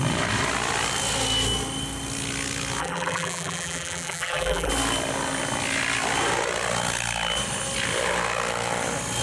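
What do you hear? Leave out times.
Mikado Logo 600SE electric RC helicopter in flight, its rotor blades buzzing over a high steady motor whine. The sound repeatedly swells and fades and sweeps up and down in pitch as the helicopter manoeuvres and passes.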